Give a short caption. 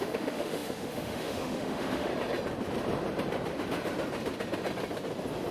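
Union Pacific freight train passing close by at speed.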